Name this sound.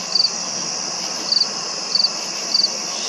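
cricket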